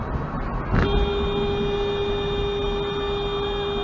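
A car horn held in one steady blast for about three seconds, starting with a click about a second in and cutting off near the end, over road noise in the cabin.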